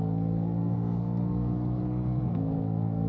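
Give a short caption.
Aprilia RS660's parallel-twin engine through a Mivv Delta Race exhaust, ridden at highway speed: a steady engine note that eases off.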